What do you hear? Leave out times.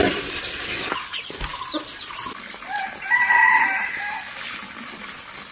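Domestic chickens: a rooster crowing a few times, with hens clucking in between.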